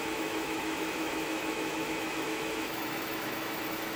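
Steady electrical hum from a plasma tube and its signal equipment driven by beating square waves: one constant mid-pitched tone over an even hiss.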